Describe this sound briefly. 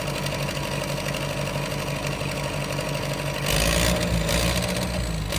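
Cat 955 track loader being started: a steady mechanical running sound for most of the time.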